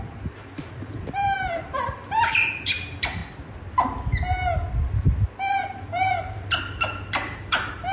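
Young macaques calling repeatedly: short whining coos that rise and fall in pitch, mixed with sharp high squeaks that come faster in the second half. These are the excited calls of hungry monkeys crowding a plate of food.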